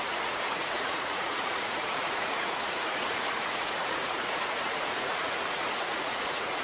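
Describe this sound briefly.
Steady, even rushing noise like running water.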